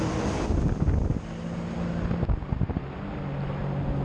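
Sea-Doo 155 personal watercraft engine running at a steady pitch while under way, with wind buffeting the microphone and water rushing past the hull. The wind noise eases a little about one and a half seconds in.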